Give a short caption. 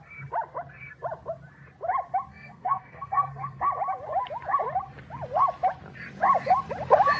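Zebra calling.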